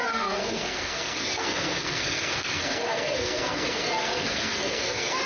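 Talking voices, among them a high child's voice at the start, fainter talk in the middle and a voice again at the end, over a steady background hiss.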